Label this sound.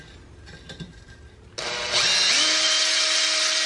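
drill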